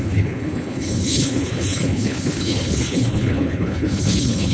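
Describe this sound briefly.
Loaded covered hopper cars of a freight train rolling past: a steady rumble of wheels on rail.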